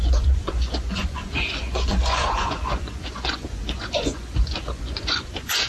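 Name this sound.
eating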